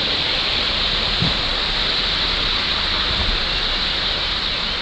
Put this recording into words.
Ecological Park, Walking along the stream